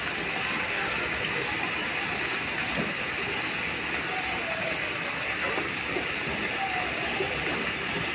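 Small saucepan boiling hard on a gas burner: steady bubbling and hiss.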